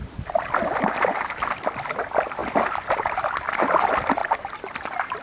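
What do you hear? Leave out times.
A hooked Lahontan cutthroat trout thrashing at the water's surface.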